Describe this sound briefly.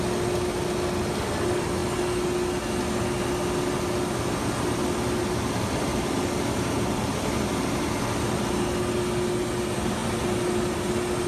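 A Warman 8/6 EAH slurry pump running, heard close to its packing gland: loud, steady mechanical noise with a steady hum.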